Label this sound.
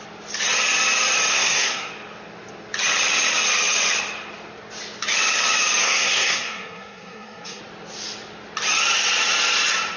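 paint sprayer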